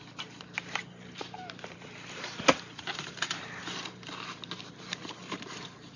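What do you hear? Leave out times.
Plastic snack wrappers crinkling and a cardboard snack box being handled as a packet is pulled out.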